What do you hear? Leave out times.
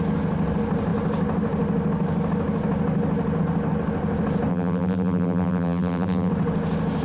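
ZiU-682 trolleybus heard from on board during a ride: a steady hum from the vehicle over running noise.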